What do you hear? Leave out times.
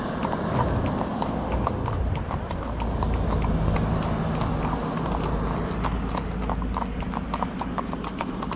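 Two Welsh Section D mares' hooves clip-clopping at a walk on tarmac, their footfalls overlapping in a steady run of clops, with a low rumble underneath.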